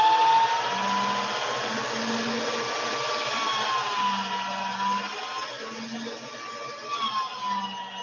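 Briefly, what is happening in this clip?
Small electric mixing appliance running with a steady motor whine that wavers slightly in pitch, blending translucent polymer clay into another clay.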